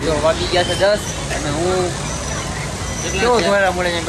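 Men talking over a steady low rumble of street traffic.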